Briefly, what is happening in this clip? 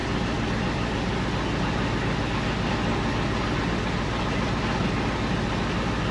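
International 4600 dump truck's 7.3 IDI non-turbo diesel engine running steadily at an even pitch and loudness.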